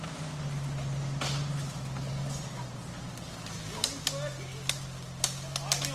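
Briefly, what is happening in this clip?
Suzuki Sierra four-wheel-drive's engine running at low revs while it crawls down a steep bush track.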